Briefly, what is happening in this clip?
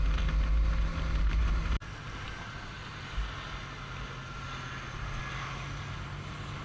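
Touring motorcycle riding at road speed, with heavy wind rumble on the microphone over a steady engine note.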